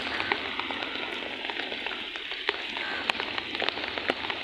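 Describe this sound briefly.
Heavy rain falling on muddy ground and puddles: a steady hiss full of close drop taps.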